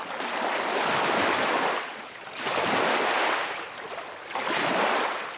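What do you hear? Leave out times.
Ocean surf.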